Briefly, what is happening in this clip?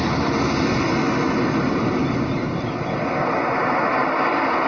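Steady rushing ambient noise, like a mix of wind, water and traffic.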